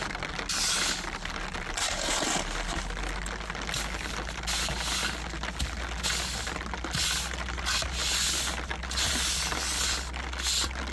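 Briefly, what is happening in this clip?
Irregular rustling and scraping from hands-on work, with a few sharp knocks.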